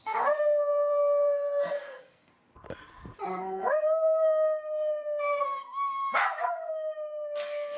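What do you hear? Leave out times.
Chihuahua puppy howling.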